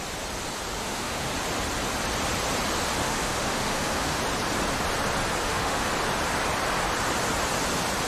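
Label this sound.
wind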